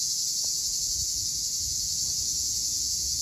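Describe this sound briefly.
Steady high-pitched chorus of insects.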